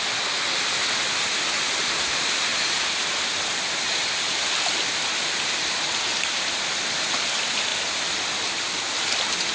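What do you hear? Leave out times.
Shallow, fast stream rushing steadily over rocks.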